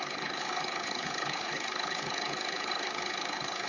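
Home-movie film projector running steadily, its motor and film mechanism making an even mechanical noise with a faint constant high whine.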